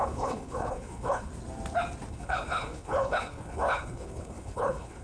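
Short animal calls, about ten of them at uneven intervals, each brief and pitched.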